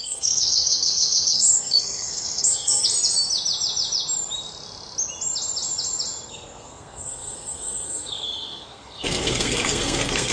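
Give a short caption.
Small birds chirping and trilling in quick bursts throughout.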